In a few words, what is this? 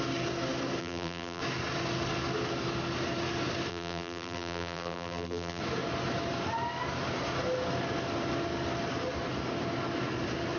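freight train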